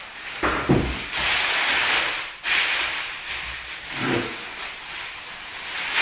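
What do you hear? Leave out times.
Plastic bag rustling and crinkling as it is handled and pulled off a speaker cabinet, with a couple of dull bumps from the cabinet being moved.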